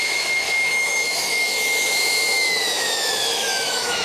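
Saphir-5 auxiliary power unit's small gas turbine running with a high-pitched whine over a rush of air; a little past halfway the whine starts to fall steadily as the turbine spins down.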